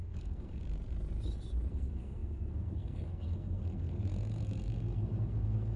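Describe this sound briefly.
Toyota Hilux driving slowly, heard from inside the cab.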